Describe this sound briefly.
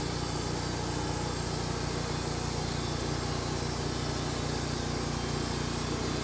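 Wood-Mizer LT35HD bandsaw mill sawing a pine cant: its engine running steadily under load while the band blade cuts, with a constant high hiss from the cut.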